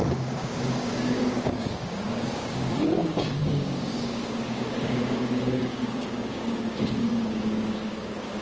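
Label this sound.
motorboat engine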